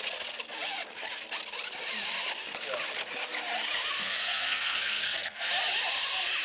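Small electric motor of a remote-control toy car whirring as it drives, louder over the second half, with a brief drop about five seconds in.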